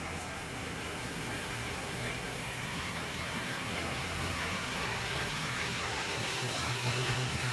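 Single-engine propeller aircraft's piston engine droning in flight, growing louder over the second half as it comes closer.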